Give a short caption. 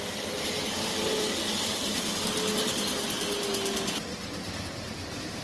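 Hornby AcHo HO-scale model locomotive running around the layout: a steady rumble and clatter of wheels on the rails, with a small motor's whine that wavers up and down in pitch.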